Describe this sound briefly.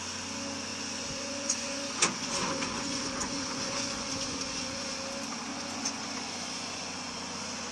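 Volvo crawler excavator's diesel engine running steadily under load, with a hydraulic whine, as it swings and digs.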